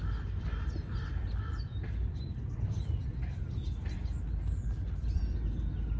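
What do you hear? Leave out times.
Small birds chirping.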